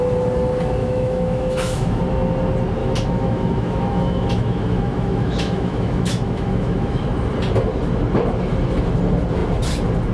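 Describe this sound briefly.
Bombardier Z50000 electric multiple unit running at about 110 km/h, heard from the driver's cab.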